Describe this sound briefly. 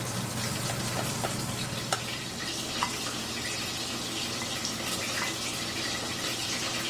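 Beaten egg with chopped scallions frying in a small nonstick pan, a steady sizzling hiss. A few sharp clicks of a silicone spatula against the pan stand out above it.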